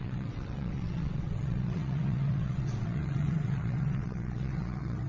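A road vehicle's engine drones past, growing louder to a peak about three and a half seconds in and then fading.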